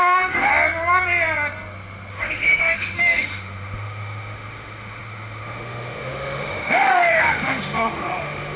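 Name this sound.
tractor engine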